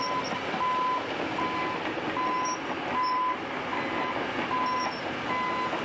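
Heavy machine's reversing alarm beeping steadily, one even tone a bit more than once a second, over a loud continuous rumble of engine and working noise.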